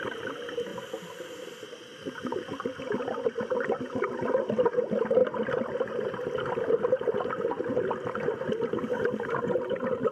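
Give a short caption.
Scuba divers breathing through regulators underwater, heard muffled through the camera's housing.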